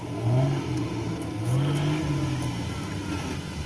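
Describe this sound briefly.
Off-road buggy's engine revving up and down repeatedly as it climbs and turns over muddy mounds.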